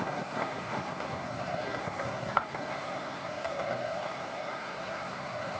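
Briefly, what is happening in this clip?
Liebherr 906 crawler excavator working, its diesel engine running steadily under load with a steady whine.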